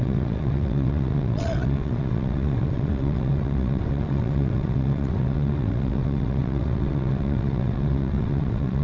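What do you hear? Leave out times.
Jet airliner cabin noise during taxi.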